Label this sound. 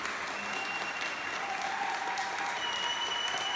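audience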